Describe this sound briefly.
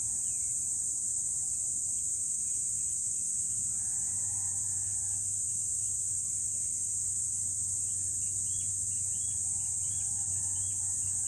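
Steady, high-pitched insect chorus.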